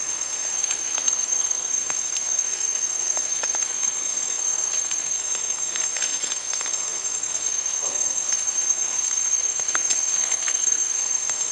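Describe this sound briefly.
Steady outdoor forest ambience: an even hiss with a constant high-pitched whine running through it, and scattered faint rustles and clicks.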